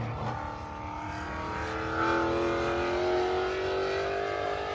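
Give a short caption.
A single stock car lapping an oval track.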